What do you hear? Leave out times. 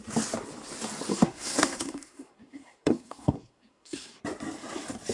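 Cardboard boxes being handled and slid out of a case: irregular rustling and scraping with sharp taps, in two long stretches broken by short pauses.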